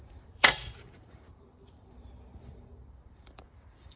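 A single sharp knock about half a second in, over a faint low hum, with a much fainter tick near the end.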